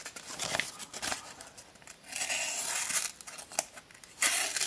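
Puukko knife's 80CrV2 carbon-steel blade slicing through a sheet of paper in three quiet strokes, with the paper crinkling. The edge cuts without forcing, the sign of a keen edge.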